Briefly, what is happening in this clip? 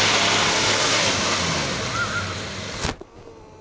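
Ford Bronco II engine running and revving up, under a loud steady hiss.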